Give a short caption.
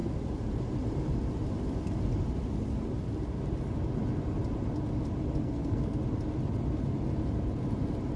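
Steady engine and tyre road noise of a car cruising at highway speed, heard from inside the cabin.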